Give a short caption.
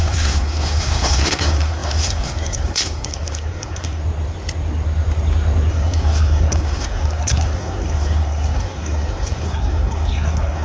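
Dry twigs and sticks being broken and laid by hand while kindling a wood fire: irregular sharp snaps and clicks, about ten over the stretch, with light rustling of dry leaves and kindling between them.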